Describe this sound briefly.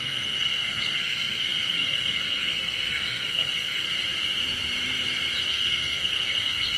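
Steady, high-pitched chorus of insects in summer forest, swelling and easing a little a few times.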